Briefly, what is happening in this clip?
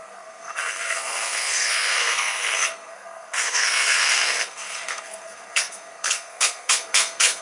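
A freshly sharpened Cutco kitchen knife slicing through a glossy magazine page held in the air, as a paper test of the edge.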